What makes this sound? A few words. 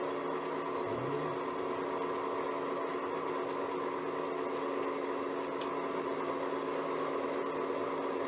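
milling machine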